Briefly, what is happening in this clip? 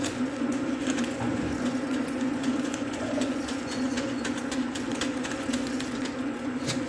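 Taro leaves and stalks being handled in a metal pot: light, irregular clicks and rustling over a steady low hum.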